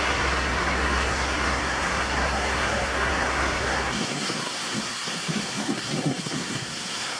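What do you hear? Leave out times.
Steady rush of a large pump-fed artificial waterfall.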